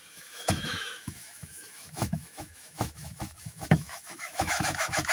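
A cloth scrubbed over the leather of a Jaguar XK8 steering wheel in short, irregular rubbing strokes, which become a fast, dense run of scrubbing about four and a half seconds in. The wheel's worn leather is being wiped clean of dirt.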